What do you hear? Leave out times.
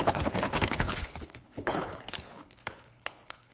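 Stiff clear plastic packaging crinkling and crackling as it is wrenched and torn open by hand.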